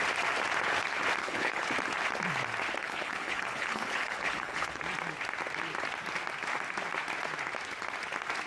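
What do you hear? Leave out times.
Theatre audience applauding.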